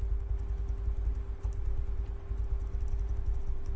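Small clicks of a computer mouse and its scroll wheel over a low rumble and a steady hum.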